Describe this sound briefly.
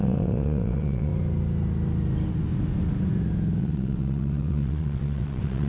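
Harley-Davidson Street 500's 500 cc V-twin, fitted with an aftermarket Vance & Hines exhaust, running under way.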